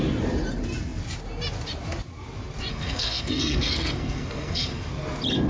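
Small cage finches (Java sparrows and zebra finches) chirping and calling, with wings fluttering. The birds give a quick run of calls about three seconds in and one loud call near the end.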